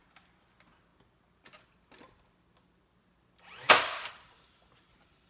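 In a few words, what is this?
nail gun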